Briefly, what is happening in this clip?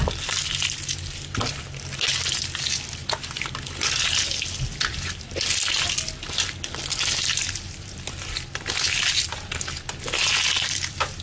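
Hands pressing, stretching and folding Goooze B-Day Cappuccino slime, a soft, oozy slime full of sprinkles.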